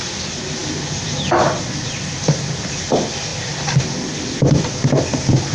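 High-heeled shoes clicking on a tiled floor as someone walks off, a run of sharp uneven taps from about two and a half seconds in, after a single knock on wooden furniture about one and a half seconds in.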